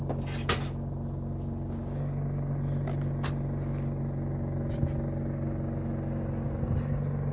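DeVilbiss medical oxygen concentrator's compressor running with a steady hum while it pumps oxygen to a welding torch. A few sharp clicks, the loudest about half a second in.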